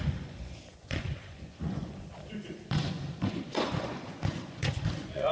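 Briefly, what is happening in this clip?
A basketball thudding against hard surfaces in a large sports hall: four loud, sudden thumps at irregular intervals.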